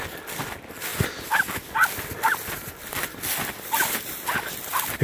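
A dog's faint high yelps, about three short ones together, twice. Under them are faint steps and swishing through dry grass.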